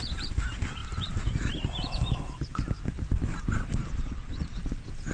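Irregular low thuds and knocks from a cow moving and grazing right beside the phone, its hooves on the ground, with a few bird chirps in the first half.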